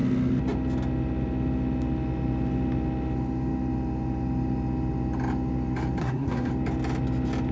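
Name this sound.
excavator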